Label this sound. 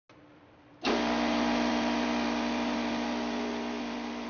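air compressor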